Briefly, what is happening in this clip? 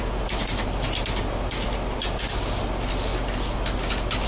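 Typing on a computer keyboard.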